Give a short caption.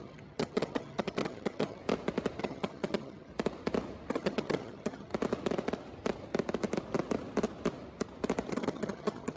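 Aerial fireworks going off in a dense barrage.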